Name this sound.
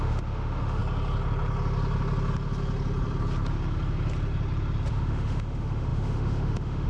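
tow truck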